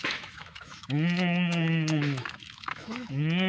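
A boy's voice making two long drawn-out calls, each held more than a second and falling slightly in pitch, the second starting about three seconds in.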